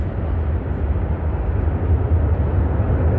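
Boeing 777-300ER on final approach, its GE90 engines a steady low rumble.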